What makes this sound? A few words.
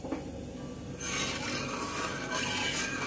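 ladle stirring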